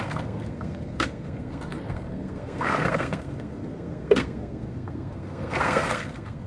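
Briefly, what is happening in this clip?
Rhythmic manual construction work.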